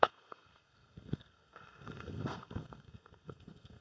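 A single sharp click just after the start, then soft, irregular shuffling and low thuds: footsteps and handling noise as the camera is carried closer along the rifle.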